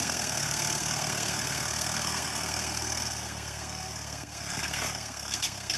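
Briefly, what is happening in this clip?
Farm tractor's diesel engine running as it pulls a loaded manure spreader, growing louder as it approaches.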